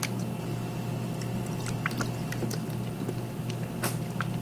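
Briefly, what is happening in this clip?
A Persian cat's paw dabbling and scooping at the water in a gravity-fed pet water dispenser's bowl: faint, irregular wet clicks and small splashes, over a faint steady hum.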